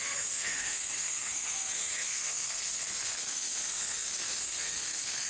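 A loud, steady hiss, even throughout and strongest in the high register.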